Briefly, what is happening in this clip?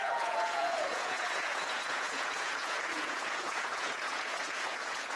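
Audience applauding.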